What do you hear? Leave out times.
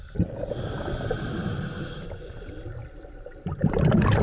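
Scuba diver breathing through a regulator underwater: hissing inhales alternating with rough, bubbling rushes of exhaled air several times over.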